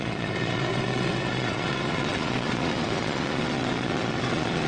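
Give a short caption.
Fiat 1380 DT tractor's diesel engine running steadily and loudly, its pitch sagging slightly and recovering a couple of times.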